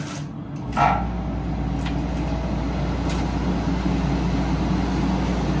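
Frigidaire 12,000 BTU window air conditioner starting up: a short thump about a second in, then a steady low hum with the rush of its fan.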